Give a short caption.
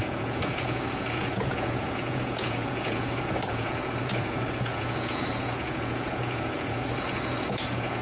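Small metal parts and needle-nose pliers clicking and tapping as a lever assembly and washers are refitted into a Sony TC-200 reel-to-reel deck's transport mechanism.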